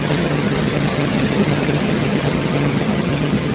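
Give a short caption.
Steady wash of ocean surf breaking on the shore, with wind rumbling on the microphone.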